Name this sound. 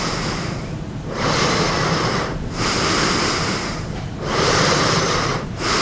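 breathing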